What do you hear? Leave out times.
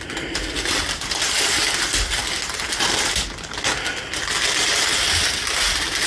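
Thin plastic bags of round diamond-painting drills being handled, crinkling and rustling continuously.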